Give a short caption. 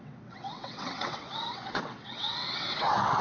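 Electric motor of a Traxxas Rally RC car whining up and down in pitch in repeated spells as it speeds up and slows across asphalt, with a few sharp clicks between.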